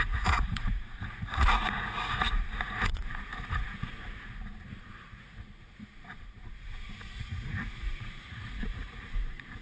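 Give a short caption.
Wind on a helmet-mounted camera with handling knocks, footsteps and scattered thumps.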